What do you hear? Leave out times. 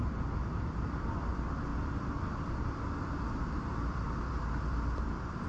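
Tokyo Metro Marunouchi Line subway train running, a steady rumble and hiss of wheels on rail.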